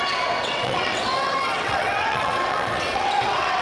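Basketball bouncing on a hardwood court during play, in a large gym full of crowd chatter and voices.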